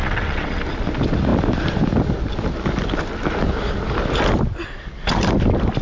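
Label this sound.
wind noise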